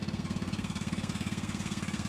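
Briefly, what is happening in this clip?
Inboard engine of a bangka outrigger boat running steadily under way, heard from on board, starting abruptly at the outset.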